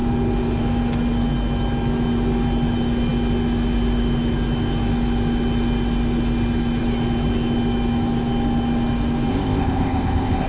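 Helicopter in flight: its turbine engine and rotors running steadily, a dense low drone with a strong steady hum and thin, steady high whining tones above it.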